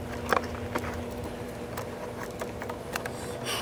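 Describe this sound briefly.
Scattered small clicks, scrapes and knocks of a wall outlet being unscrewed and pulled out of its electrical box.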